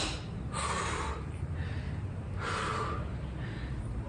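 A man breathing hard after exercise, three heavy breaths in a few seconds as he recovers between sets of planks.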